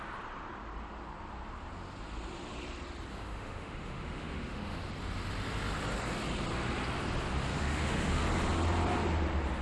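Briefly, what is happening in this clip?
Road traffic: a steady hum of vehicles with several cars passing one after another, each swelling up and fading away.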